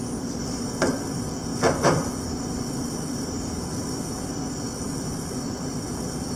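A few short knocks from a metal can being picked up and handled at a wooden table: one about a second in, then two close together. Behind them an insect trills in repeated high-pitched pulses over a steady low hum.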